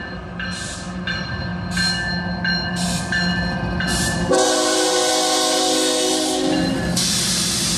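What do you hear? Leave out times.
CSX freight train's diesel locomotives sounding the horn in four blasts, long, long, short, long: the standard grade-crossing signal. The train rolls past with a steady rumble of locomotives and freight cars.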